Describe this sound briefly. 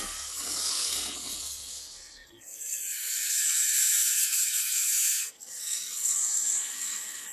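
Loud breathy hissing that swells and fades in several surges.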